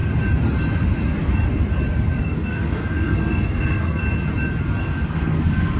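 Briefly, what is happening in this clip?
Double-stack intermodal well cars rolling past at a grade crossing, a heavy steady rumble of steel wheels on rail. Over it, the crossing-signal bells ring continuously as a repeating high ringing.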